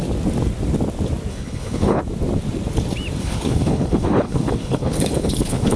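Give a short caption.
Steady wind rumbling on the microphone.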